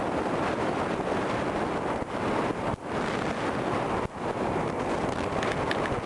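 Heavy wind buffeting on the microphone of a camera riding on a Suzuki Skywave 250 scooter at road speed: a loud, steady rush, with brief dips about two and a half and four seconds in.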